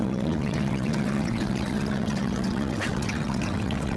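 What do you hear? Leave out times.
Small glazed urn bubbler fountain, pump-fed, trickling steadily as water wells over its top and runs down the sides.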